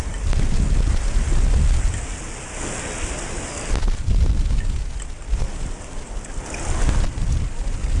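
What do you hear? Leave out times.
Wind buffeting the microphone in gusts, a loud low rumble that surges and drops with brief lulls, over the wash of ocean surf.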